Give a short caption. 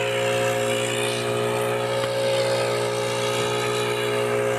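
Stihl backpack leaf blower engine running steadily, blasting air from its tube into burning grass.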